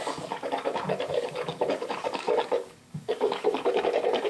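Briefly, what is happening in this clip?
Tap water running into a bathroom sink.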